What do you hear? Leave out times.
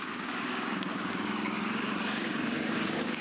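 Riding lawn mower engine running hard as the mower climbs a rough dirt slope.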